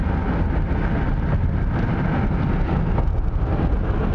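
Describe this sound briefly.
Steady road noise inside a moving car, the engine and tyres running continuously at cruising speed.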